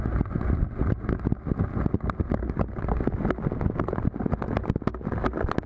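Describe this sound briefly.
Waterfall spray and falling water striking the camera directly: a dense, irregular crackle of drops hitting the housing over a continuous rushing, with a low rumble.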